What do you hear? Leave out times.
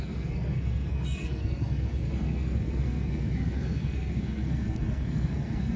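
Steady low rumble of construction machinery and road traffic at a piling site.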